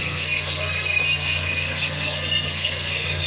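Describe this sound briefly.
Electric angle grinder spinning up with a rising whine.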